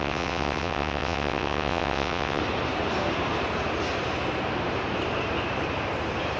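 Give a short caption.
Steady background din of a busy exhibition hall: indistinct voices over a continuous low rumble, with no distinct events.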